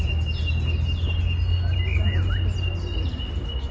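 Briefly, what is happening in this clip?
Outdoor ambience.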